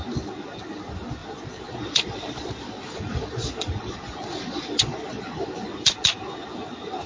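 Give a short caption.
Sharp computer mouse clicks, single and in quick pairs, about seven in all, over faint steady room noise.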